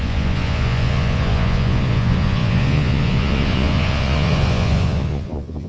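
Ford F350 Excursion superjeep on huge air-floater tyres driving on wet tarmac: a steady engine hum under a broad hiss. The engine note drops in pitch about three-quarters of the way through, and the sound cuts off sharply near the end.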